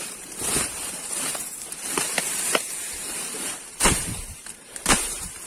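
Tall marsh grass rustling and swishing as a person pushes through it on foot, with two heavy thumps about four and five seconds in, over a steady high-pitched hiss.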